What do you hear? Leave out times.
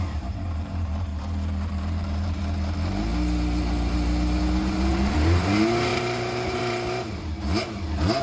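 Yamaha XJR400R's air-cooled inline-four breathing through a Yoshimura full exhaust with carbon silencer.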